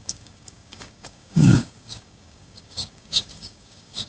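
Mostly near silence, broken by one short dull sound just under one and a half seconds in and a few faint clicks later, as the metal cylinder with its reed valve intake and diaphragm carburettor is turned over by hand.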